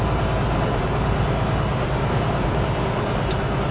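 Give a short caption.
Steady drone of a truck's engine with road noise, heard inside the cab while driving.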